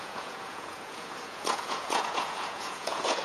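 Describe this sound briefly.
Tennis balls being struck by rackets and bouncing during rallies across several indoor courts.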